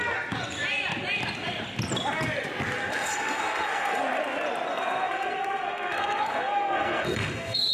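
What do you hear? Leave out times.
Live game sound in a large gym: a basketball dribbling on the hardwood court, with players and onlookers calling out indistinctly, echoing in the hall.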